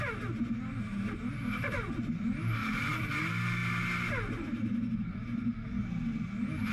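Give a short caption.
Nissan Silvia S15's swapped-in 1JZ-GTE turbocharged straight-six revving up and down again and again while drifting, with strong bass when heard on board.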